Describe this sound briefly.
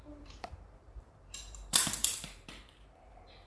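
Small plastic toy pieces being handled on a cloth-covered table: a few light clicks and knocks.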